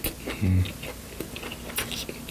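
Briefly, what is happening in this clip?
Close-miked eating of braised sardines and potatoes: wet chewing and lip smacks with many sharp clicks throughout.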